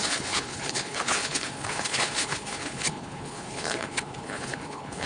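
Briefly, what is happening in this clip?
Paper towel rubbing and scrunching over the threads of a small brass vaporizer atomizer fitting, an irregular scratchy rustle, as built-up e-liquid residue is wiped off the threads.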